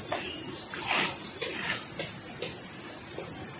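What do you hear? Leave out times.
Insects droning steadily at one high pitch.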